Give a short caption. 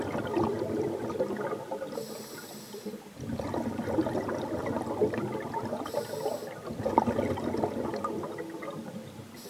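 Scuba diver breathing through a regulator, heard underwater.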